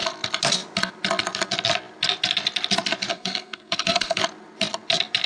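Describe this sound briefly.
Computer keyboard typed on rapidly: a dense stream of key clicks with a few brief pauses.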